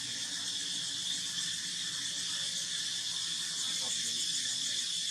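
Insects calling in a steady, unbroken high-pitched chorus.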